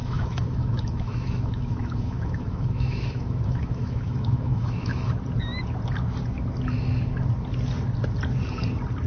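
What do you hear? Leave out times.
Water sloshing and trickling along a kayak hull as it is pushed along by a Minn Kota C2 Endura 30 lb electric trolling motor, over a steady low rumble. A faint thin hum from the motor runs under it, running smoothly and quietly.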